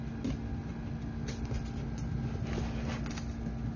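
Cardboard box and packaging being handled while unpacking: a sharp knock about half a second in, then a run of quick rustles and clicks in the second half, over a steady low hum.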